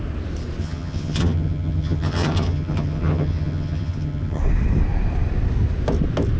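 Steady low rumble of wind buffeting the microphone over churning spillway water, with a few sharp knocks and clicks of gear being handled in the aluminium boat.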